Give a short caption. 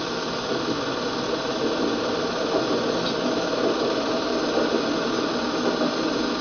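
8mm film projector running during home telecine: a steady mechanical whirr and clatter that holds even throughout.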